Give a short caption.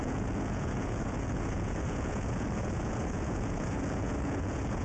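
Snowmobile engine running steadily under way.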